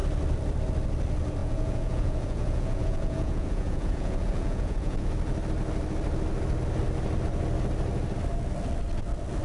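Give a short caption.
Semi truck cruising on the highway, heard from inside the cab: a steady low rumble of diesel engine and road noise with a drone of engine tones.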